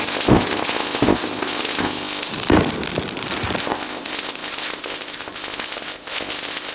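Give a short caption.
Ground fountain fireworks burning.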